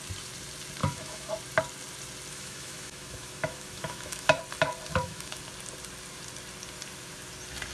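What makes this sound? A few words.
frying food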